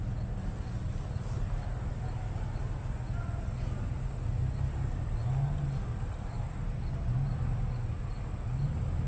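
Open-air ambience while waiting to fire: a steady low rumble with a thin steady high whine above it and a few faint distant voices. No shot is fired.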